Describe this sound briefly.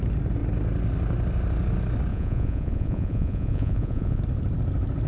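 Riding noise aboard a Peugeot Metropolis three-wheeled scooter: a steady low rumble of wind buffeting the camera microphone over the scooter's engine running at an even pace.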